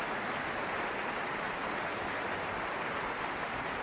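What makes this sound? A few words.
audience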